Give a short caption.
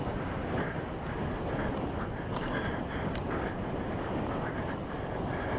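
Wind rushing over the camera's microphone, with a downhill mountain bike's tyres rolling on loose dirt and the bike clattering over rough ground.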